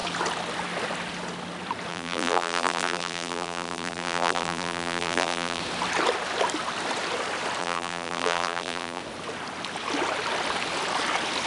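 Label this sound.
lake waves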